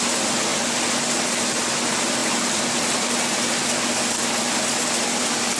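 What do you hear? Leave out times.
Steady rain falling on pavement and trees: an even hiss with faint ticks of drops.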